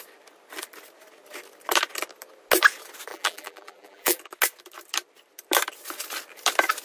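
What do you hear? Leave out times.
Brad nailer firing brads into the glued plywood panels of a box: about ten sharp shots at uneven intervals.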